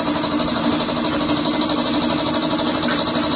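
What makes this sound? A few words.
machine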